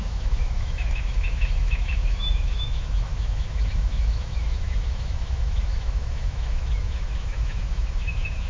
Berlin, Buch, Mittelbruch / Torfstich - wetland, nature reserve
22:00 Berlin, Buch, Mittelbruch / Torfstich 1
Deutschland, 18 June 2020